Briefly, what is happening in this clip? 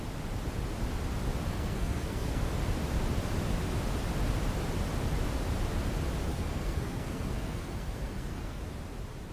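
Simulated ocean waves.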